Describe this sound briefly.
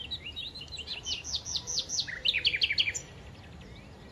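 A songbird singing short phrases of fast, repeated, high notes.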